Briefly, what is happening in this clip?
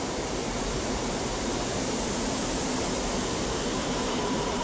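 Seoul Metro Line 2 old 2000-series subway train pulling into an elevated station.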